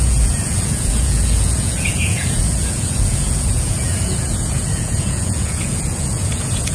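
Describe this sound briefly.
Outdoor rural ambience.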